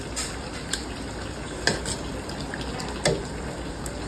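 Metal ladle scooping curry sauce in a large metal pot, the liquid splashing and dripping, with a few light clinks of the ladle against the pot, the loudest about three seconds in.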